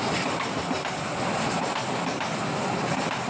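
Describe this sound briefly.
Argo Parahyangan passenger train passing close by on a curve, headed by a CC206 diesel locomotive.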